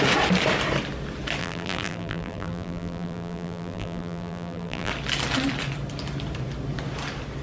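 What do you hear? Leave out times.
Cardboard shipping box being cut and torn open by hand, in repeated bursts of tearing and rustling.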